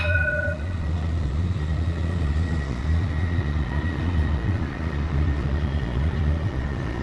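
Granada Metro light-rail tram (CAF Urbos 3) passing close by: a steady low rumble and a thin, high whine. A brief chime sounds at the very start.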